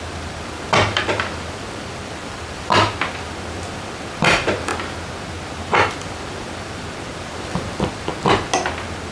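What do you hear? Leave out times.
Carving knife slicing finishing cuts from a wooden spoon.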